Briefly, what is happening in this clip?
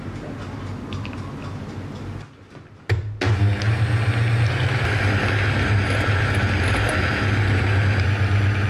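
Electric hand mixer beating egg whites to a froth in a glass bowl, its motor giving a steady whirring hum.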